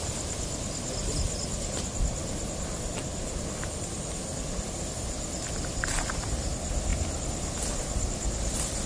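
Night insects trilling steadily in a continuous high-pitched chirr, over low rustling and footsteps through dry weeds, with a few short snaps.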